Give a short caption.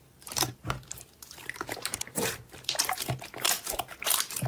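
Slime covered with a printed paper sheet being pressed and kneaded by hand, giving paper crinkling and crackling.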